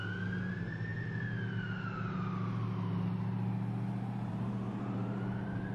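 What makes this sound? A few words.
fire truck siren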